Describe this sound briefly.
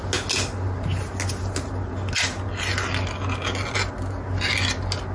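Kitchen prep handling sounds: scattered light clicks and knocks with a few short scraping or snipping noises, over a low steady hum.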